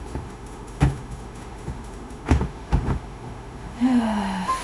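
Microsoft Surface Book screen being set back onto its keyboard base: a few separate sharp clicks and knocks as it seats into the hinge. Near the end comes a short falling tone with a few brighter notes above it.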